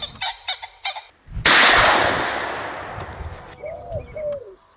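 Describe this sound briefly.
Bird calls.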